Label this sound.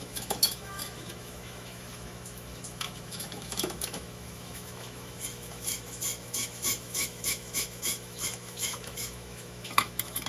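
knife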